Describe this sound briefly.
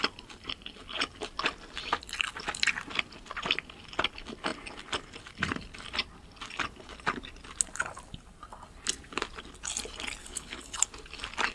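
Chewing of grilled skewered meat, with many small mouth clicks and smacks in quick succession.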